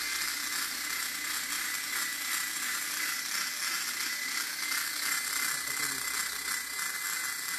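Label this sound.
power tool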